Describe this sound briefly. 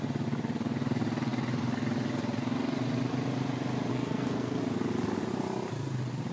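Honda Rancher ATV's single-cylinder four-stroke engine running under way at a fairly steady pace.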